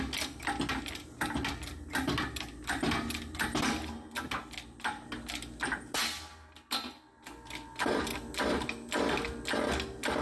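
Hydraulic shop press being pumped by its bottle-jack handle: a run of repeated clicking, clanking strokes with a short pause a little past halfway. It is pressing a new tapered roller carrier bearing onto a differential spool.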